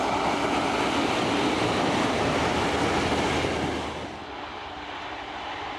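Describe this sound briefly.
JR Kyushu 885 series electric limited express passing at speed.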